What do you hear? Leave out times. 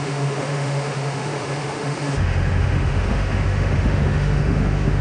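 E-2 Hawkeye turboprop engines running, a steady droning hum of several tones that changes abruptly a few times.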